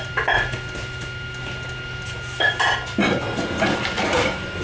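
A few light clinks and taps of cookware, scattered through, over a faint steady high-pitched hum.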